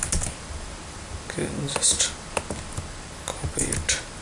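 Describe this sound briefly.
Computer keyboard keys clicking in short, irregular clusters of keystrokes as lines of code are typed and pasted.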